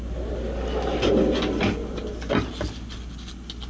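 Soft handling noises of a heat-transfer carrier sheet and shirt being worked at an opened heat press, with two short sharp clicks about one and a half and two seconds in.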